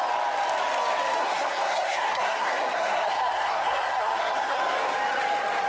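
Studio audience applauding and shouting as a guest comes on stage, with long held crowd voices over the clapping.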